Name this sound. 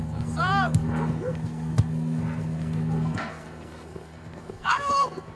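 machine hum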